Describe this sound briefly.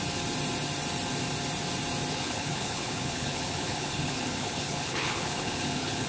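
Steady hiss and hum of a CNC vertical machining center running.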